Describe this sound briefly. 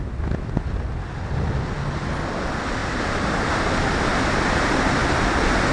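Air rushing over the microphone of a camera mounted on an electric RC glider in flight.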